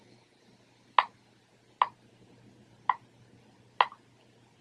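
Four soft, sharp clicks at uneven intervals of about a second, from stepping through a smart TV's menu with the remote.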